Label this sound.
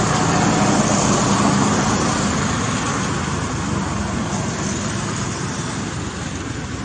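traffic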